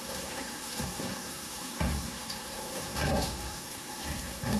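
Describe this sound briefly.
A spatula scraping and knocking against a frying pan as garlic is stirred in hot olive oil, in scattered clatters, some in quick runs of several strokes, over a low steady background.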